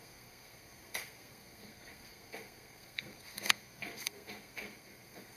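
Irregular light clicks and taps of kittens' claws and paws on a hardwood floor as they scamper and pounce in play, the sharpest tap about three and a half seconds in.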